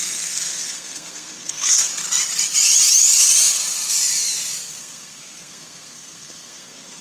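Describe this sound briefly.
Traxxas 1/16 Slash VXL RC truck's brushless electric motor whining, its pitch rising and falling as the truck speeds up and slows, with its tyres hissing on the wet road. There are two loud runs.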